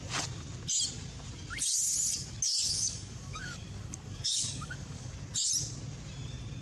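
Infant long-tailed macaque squealing: a string of about five short, shrill shrieks spread over several seconds, the longest about half a second in and again near the middle.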